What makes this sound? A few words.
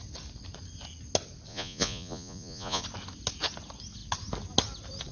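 takraw ball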